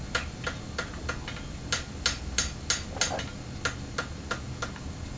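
Hand hammer striking a red-hot strip of old rasp steel on an anvil in quick, even, sharp blows, about three a second, drawing the thin knife blade out and thinning it.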